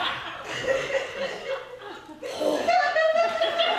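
Audience laughter in a theatre, mixed with a man's drawn-out voice held on one pitch in the last second or so.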